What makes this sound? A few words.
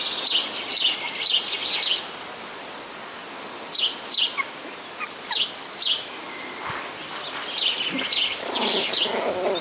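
puppies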